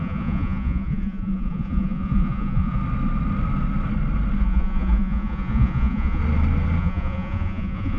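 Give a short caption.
Motorcycle engine running at road speed with wind noise. Its note shifts a few times as the bike speeds up and slows.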